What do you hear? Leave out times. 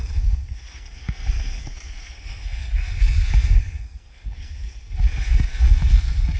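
Wind buffeting an action camera's microphone during a downhill ski run, in repeated deep swells, with Head skis scraping and hissing over the groomed snow.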